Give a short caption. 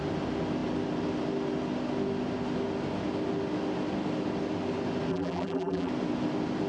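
RENFE class 446/447 electric commuter trains moving through the station.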